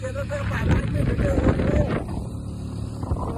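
Engine of the open vehicle being ridden, running steadily at speed, with wind on the microphone. A voice cries out in a wavering pitch over it in the first two seconds, and again briefly near the end.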